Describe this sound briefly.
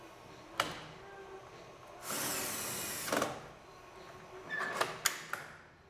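A sharp click.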